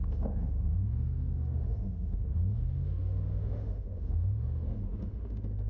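Land Rover Discovery 1's 3.9-litre petrol V8 revving hard as the off-roader climbs a steep muddy rut. The revs rise and fall back four or five times as the throttle is worked to keep the truck climbing.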